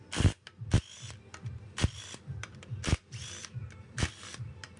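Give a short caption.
Ratchet wrench working the front pump bolts of a GM 4L60E automatic transmission, in about nine short bursts with pauses between.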